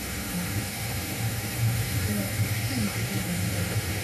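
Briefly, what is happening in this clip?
0 gauge model train running on the layout's track.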